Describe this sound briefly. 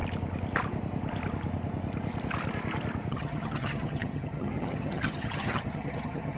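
Hands splashing and scraping in shallow muddy water, many small irregular splashes over a steady rush of wind on the microphone.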